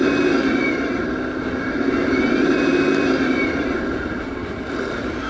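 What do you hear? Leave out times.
Simulated tank engine sound from the Tamiya KV-2 1/16 RC tank's onboard sound unit, played through its built-in speaker. It runs steadily, swelling and easing in level a few times.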